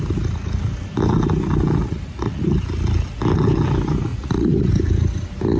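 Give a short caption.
Maine Coon cat purring contentedly while being stroked, the purr swelling and fading with each breath.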